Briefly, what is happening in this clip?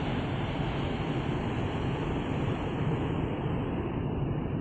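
Waterfall in flood, a heavy torrent of muddy floodwater pouring over the drop: a deep, steady rush of falling water with no let-up.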